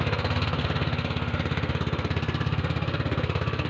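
Fishing bangka's engine running steadily under way: a loud, rapid, even chugging.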